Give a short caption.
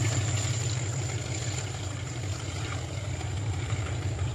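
Chinese diesel locomotive approaching and passing at speed.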